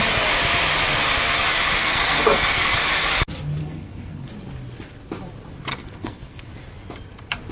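A steady hiss with one sharp knock, which cuts off abruptly about three seconds in. Then faint scattered clicks and taps of hand tools being picked up and set down on a wooden workbench.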